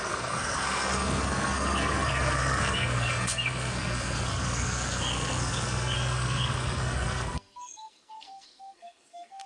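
Large Fendt farm tractor's diesel engine running as it drives, its low note growing stronger about half a second in, with birds chirping over it. The engine sound cuts off sharply about seven and a half seconds in and a faint run of short beeps, stepping down in pitch, follows.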